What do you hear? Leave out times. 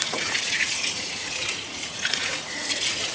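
Water pouring from a watering can, a faint, even splashing and trickling with small irregular patters.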